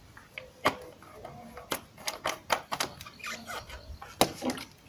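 Scattered light clicks and knocks of a plastic water bottle being handled by gloved hands, its cap screwed on and the bottle set down. There is a quick run of small ticks about two to three seconds in.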